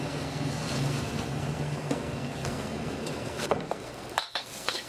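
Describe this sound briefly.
Fried rice sizzling in a wok.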